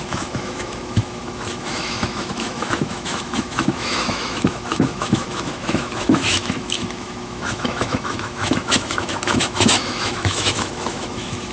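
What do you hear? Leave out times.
Hands working a leather baseball glove, rubbing cream into it and flexing it: irregular rubbing and creaking of leather and laces with scattered small knocks.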